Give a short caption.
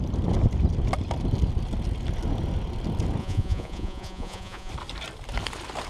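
Mountain bike riding off-road, heard from a chest-mounted camera: a low rumble of wind on the microphone and tyres on rough ground, with scattered clicks and rattles from the bike.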